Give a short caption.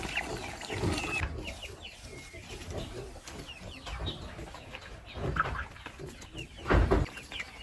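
Flock of chickens clucking softly while feeding, with many short, light ticks and a couple of dull thuds.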